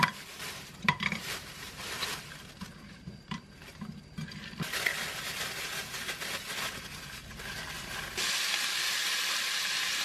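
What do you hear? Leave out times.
Pieces of pork neck sizzling loudly as they fry in a frying pan.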